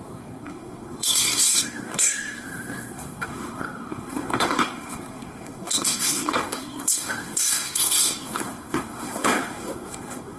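Sword and buckler sparring: metal blades clash against each other and against the bucklers in a series of sharp clanks, some of which ring briefly. There are single hits about 1.1 and 1.9 seconds in, a cluster near the middle, a rapid flurry a little after that, and a last clash near the end.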